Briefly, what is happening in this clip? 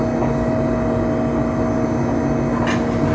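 Inside the cab of a moving electric train: a steady two-note electric hum from the running gear, with a few sharp clicks from the wheels crossing rail joints and points.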